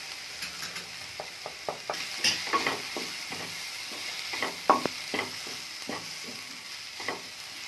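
Sliced onions, capsicum and green chillies frying in oil in a non-stick kadai with a steady sizzle, stirred with a spatula that scrapes and taps against the pan at an irregular pace.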